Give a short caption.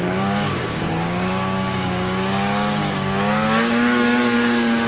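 Snowmobile engine running under way.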